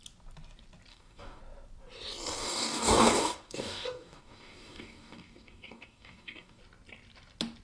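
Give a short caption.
Close-miked eating of yukgaejang cup noodles.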